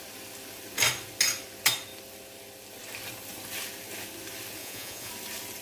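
Chilli chicken sizzling in a metal kadai while a long-handled spoon stirs it, with three sharp clanks of the spoon against the pan about a second in, followed by lighter scraping as the stirring goes on.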